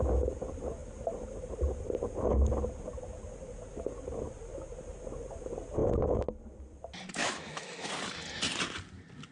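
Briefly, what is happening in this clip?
Muffled sound from an underwater camera lowered through the ice: scattered irregular knocks and thumps over a steady faint hum.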